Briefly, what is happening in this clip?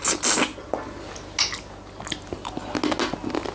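Close-up eating sounds: short sharp sucks and slurps as crab meat is drawn from blue swimmer crab shells, with chewing between them.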